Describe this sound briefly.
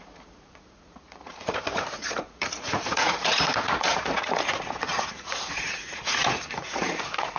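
Cardboard box and packaging being handled as a plastic toy sewing machine is unpacked.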